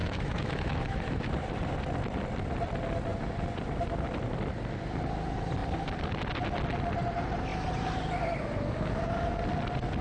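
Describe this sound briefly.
Go-kart engine running hard around an indoor track, heard from on board.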